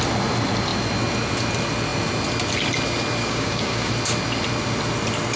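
Milk poured from a carton into a plastic cup: a soft, steady pouring over a constant low background hum, with one faint click about three and a half seconds in.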